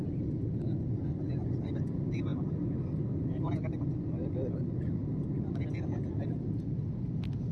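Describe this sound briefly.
Steady low roar inside a jet airliner's cabin in flight: engine and airflow noise, unchanging throughout.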